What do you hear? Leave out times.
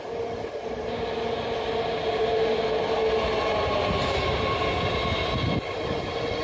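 BART Fleet of the Future train pulling into the station. Its wheels run on the rail, and its motors whine in several steady tones.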